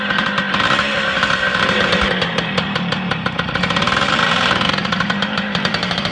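Yamaha RT100 dirt bike's small single-cylinder two-stroke engine running just after starting, with a rapid even popping exhaust. It revs up and gets louder about three and a half to four and a half seconds in as the bike pulls away.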